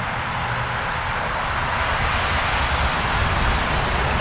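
Steady outdoor background noise: a low rumble under an even hiss, with a small bird starting a quick series of short chirps near the end.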